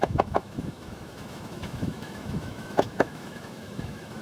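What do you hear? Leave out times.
Hammer driving nails into wooden wall framing.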